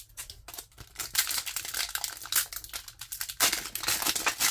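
Foil wrapper of a Pokémon 151 booster pack crinkling as it is handled, growing louder near the end as the top of the pack is torn open.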